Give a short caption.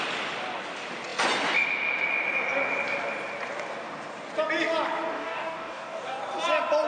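Ice hockey referee's whistle.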